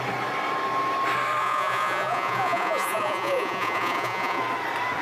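RV slide-out motor running as the slide room retracts: a steady whine over a low hum that cuts off near the end when the slide stops.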